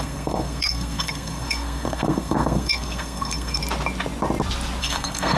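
Light, ringing clinks of a small glass jar and soft taps on a ceramic plate as blueberries are set around the pancakes, with a softer rustle near the end.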